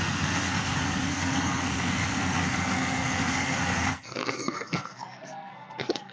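Yanmar YH850 rice combine harvester running steadily while harvesting, a dense continuous machine noise. About three and a half seconds in it cuts off abruptly, leaving a much quieter stretch of scattered clicks and knocks.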